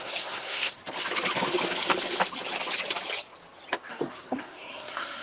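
Water from a hose spray nozzle running into an emptied can of head-gasket sealer to rinse out the last of it, splashing into a bucket of water. The water stops about three and a half seconds in, followed by a few light knocks.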